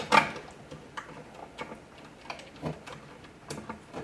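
Irregular light clicks and knocks, about a dozen over a few seconds, as power-supply cable connectors are popped off inside a NAS chassis.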